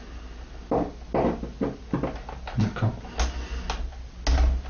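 Scattered light clicks and taps of a metal hex key turning in the pivot-ball adjuster screw of an RC car's plastic steering knuckle, with a louder knock about four and a half seconds in. The screw is being tightened to take out play in the steering.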